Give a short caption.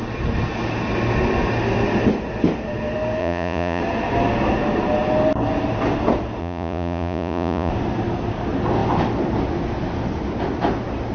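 Meitetsu 2200 series electric train pulling out: a steady hum while it stands.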